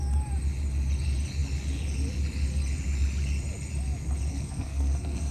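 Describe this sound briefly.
Outdoor ambience.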